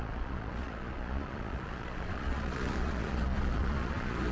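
City road traffic: a steady rush of passing cars, growing louder near the end.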